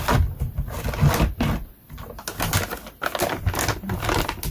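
Irregular clicks and crinkles of handling noise, closely spaced, with a short lull about two seconds in.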